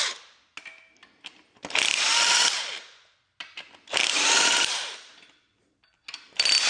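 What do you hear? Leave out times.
Cordless impact wrench spinning off the connecting rod cap bolts of a 2015 Hyundai Elantra engine.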